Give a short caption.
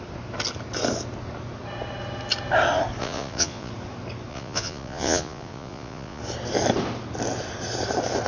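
A person slurping and chewing noodles from a bowl.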